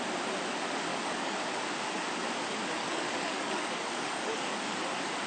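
Waterfall cascading down a sloping rock face: a steady rush of white water.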